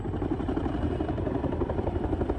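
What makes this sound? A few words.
helicopter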